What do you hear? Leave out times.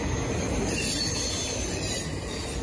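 Norfolk Southern double-stack intermodal freight train rolling past: a steady rumble of steel wheels on rail from the container cars, with faint high wheel squeals coming and going.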